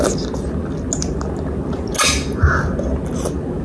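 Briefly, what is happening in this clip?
A young child biting into and chewing food.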